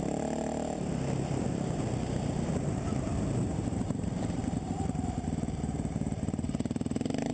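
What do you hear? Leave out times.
Enduro motorcycle engine heard close up from the bike while riding, its pitch rising and falling again and again as the throttle opens and closes.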